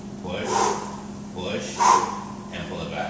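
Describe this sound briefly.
A man breathing hard with effort during a suspended lunge.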